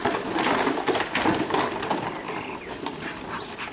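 A bundle of empty plastic bottles shaken, rattling and crackling irregularly. It is loudest in the first couple of seconds and eases off after.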